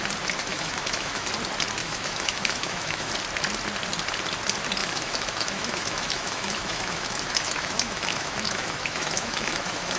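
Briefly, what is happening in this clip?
Steady rain falling.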